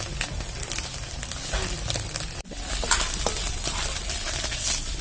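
Napham (fermented fish paste) frying in oil in an iron wok over a wood fire: a steady sizzle with small crackles. The sound cuts out for an instant just under halfway through.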